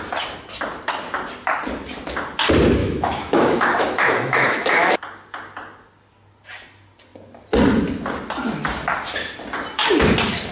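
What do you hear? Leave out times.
Table tennis rallies: the plastic ball clicking rapidly and irregularly off rackets and the table. Two runs of hits.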